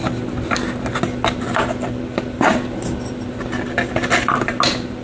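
Handling noise: irregular light clicks and knocks as a nixie clock's tube and circuit-board assembly, with its metal standoffs, is moved about and set back into its wooden case. The sharpest knocks come about one and a half, two and a half and four and a half seconds in.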